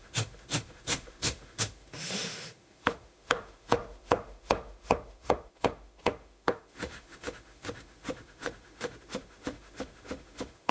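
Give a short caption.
Cleaver-style kitchen knife chopping carrots and mushrooms on a wooden cutting board.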